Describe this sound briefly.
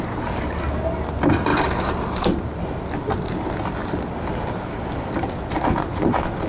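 Crisp fried breading of a tonkatsu crackling and the sauce squishing as gloved hands press and turn the cutlet in sauce on a plate.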